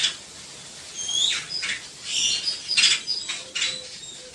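Small birds chirping, with short rising calls and brief high whistles, over a few short rubbing or scratching strokes.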